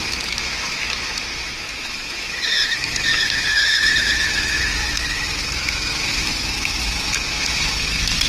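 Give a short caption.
Go-kart running at race speed, heard from an onboard camera as a steady hiss of engine and wind.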